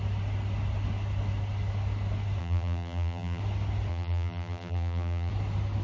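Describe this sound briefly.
Inside a moving Great Northern electric passenger train: a steady running rumble with a strong, constant low hum.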